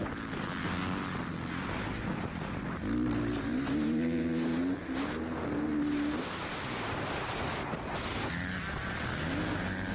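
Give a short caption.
Motocross dirt bike engine ridden hard around a track. Its pitch climbs in several runs as the throttle is opened through the gears, and falls away between them on shifts and off-throttle.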